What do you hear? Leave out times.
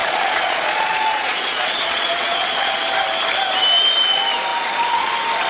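Theatre audience applauding and cheering, with short shouts rising over a steady wash of clapping that builds slightly.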